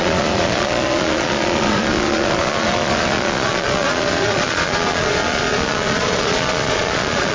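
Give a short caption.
Ford 347 stroker small-block V8 running on an engine dyno.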